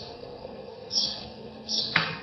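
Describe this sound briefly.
A bird chirping.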